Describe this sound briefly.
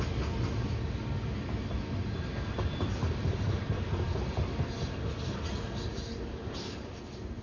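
Railway tank cars of a freight train rolling past in a steady rumble, wheels clicking over the rail joints.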